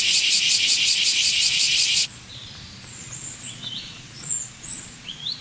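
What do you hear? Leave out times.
A cicada singing.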